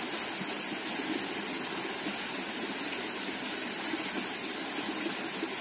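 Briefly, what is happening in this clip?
Small woodland stream running steadily, an even rushing of flowing water.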